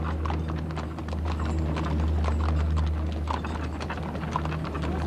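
Hooves of cart-pulling horses and donkeys clip-clopping on a paved street in a quick, irregular patter of clicks, over a steady low hum.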